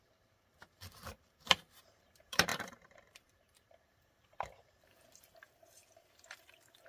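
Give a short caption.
Scattered clatters of plastic bowls and a knife handled on a bamboo table, mixed with short splashes and pours of water.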